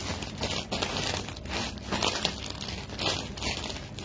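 Irregular crinkling and rustling handling noise, rising and falling in uneven surges.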